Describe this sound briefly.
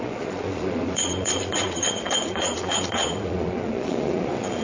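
Flint being knapped.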